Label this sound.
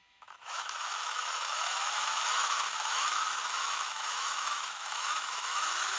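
RC car motor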